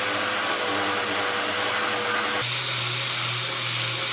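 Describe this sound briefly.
An electric motor running steadily with a constant whine.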